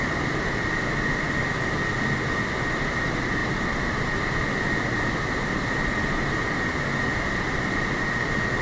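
Boeing 747 jet engines running steadily: an even rushing noise with a constant high whine that holds without change.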